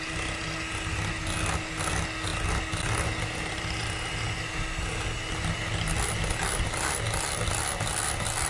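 Electric hand mixer running steadily at one speed, its beaters whipping dalgona coffee (instant coffee, sugar and water) into a thick foam in a glass bowl. Rapid clicks and rattles from the beaters against the glass come thicker in the second half.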